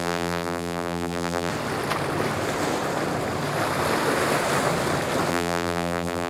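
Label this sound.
wind and waves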